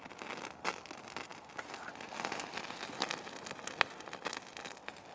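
Fibre cigar tinder and paper burning in open flame, crackling and snapping with irregular sharp pops, the loudest about four seconds in.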